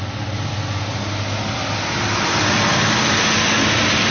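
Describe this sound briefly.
Heavy sugarcane-laden diesel trucks passing close by, engine and tyre noise.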